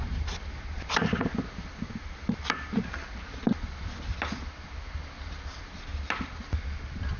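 Kitchen knife cutting green papaya on a wooden cutting board: a string of about seven sharp, irregularly spaced strikes of the blade against the board.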